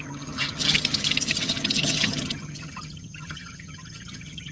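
Water pouring and trickling from a wet cleaning rag, loudest for about a second and a half starting about half a second in, then settling to a quieter wash of water.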